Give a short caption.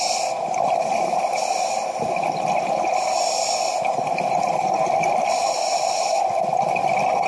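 Scuba diver breathing through a regulator underwater.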